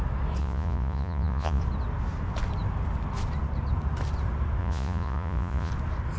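Wind rumbling steadily on the microphone, with irregular crunching footsteps on dry seaweed and rocky ground. A few faint, high, short chirps sound now and then.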